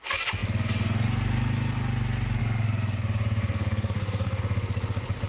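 Mash 125 Seventy Five's single-cylinder four-stroke engine starting right away on the electric starter and then idling steadily with an even, rapid beat.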